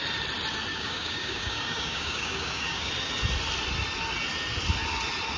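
Steady rushing of wind on the microphone, with a couple of low buffets in the second half.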